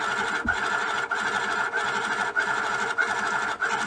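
The AIM-65's built-in thermal printer printing out a BASIC program listing line by line. Each line is a steady buzz, with a short break about every 0.6 s between lines.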